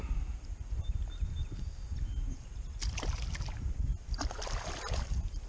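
Water splashing twice, about three and four and a half seconds in, as a released fish kicks away at the surface, over a steady low rumble.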